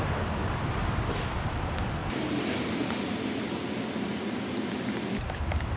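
Motor oil being poured from a plastic jug into a car engine's oil filler neck, a quiet steady pour with a few small clicks.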